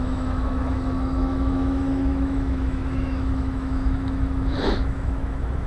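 Steady hum of the motors of a radio-controlled scale model Short S.23 Empire flying boat flying low over the water, with wind rumble on the microphone. About four seconds in, a brief cry sweeps from high to low and the hum drops away.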